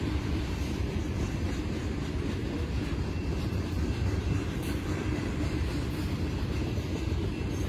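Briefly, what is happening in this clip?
Freight cars of a mixed freight train rolling past: a loud, steady rumble of steel wheels on the rails, with a few faint clicks.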